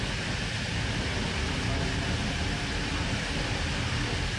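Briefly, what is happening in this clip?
Interior running noise of a K-set double-deck electric train under way.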